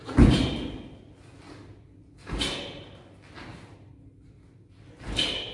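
Taekwon-Do pattern moves: three sharp snaps about two seconds apart, each a short swish of the uniform and breath ending in a crack as a block or strike is finished, the first with a low thud of a foot setting down on the mat.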